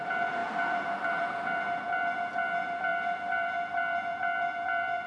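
Japanese level-crossing warning bell ringing in a steady repeating ding at about two strokes a second. Under it, the low running noise of a JR KiHa 11 diesel railcar pulling slowly in swells and fades in the first half.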